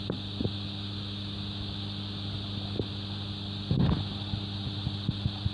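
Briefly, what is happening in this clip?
Dull knocks and thuds on a tuna boat as pole-caught tuna are swung aboard and thrash among the catch in the hold, over a steady low hum.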